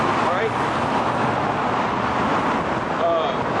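Steady road-traffic noise, an even rushing of vehicles on the street, with brief snatches of a voice underneath.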